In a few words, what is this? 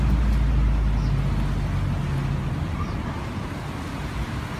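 car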